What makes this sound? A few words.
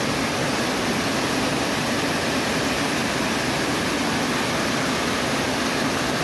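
rain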